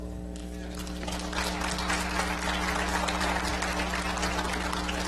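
Congregation applauding, a dense patter of many hands clapping that starts about half a second in.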